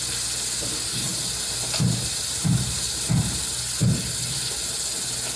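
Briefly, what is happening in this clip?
Faucet running steadily into a bathroom sink, with several short dull thumps through it.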